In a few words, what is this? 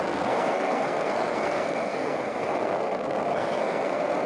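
wind noise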